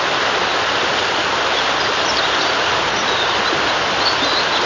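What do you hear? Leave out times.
Fast-flowing river water rushing steadily over rocks and shallow rapids, with a few faint high chirps now and then over it.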